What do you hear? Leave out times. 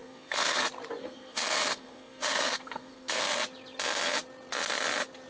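Arc welding on the steel smoker's firebox in short stitch welds.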